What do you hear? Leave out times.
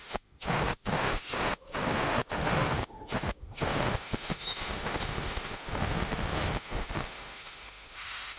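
Compressed-air blow gun hissing as it blows dirt out of a small-engine carburetor's passages during a carb cleaning.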